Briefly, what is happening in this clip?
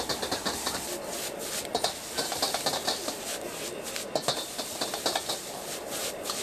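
Metal ladle repeatedly scraping and clanking against a wok as noodles are stir-fried, over a steady sizzle and the hiss of the gas burner.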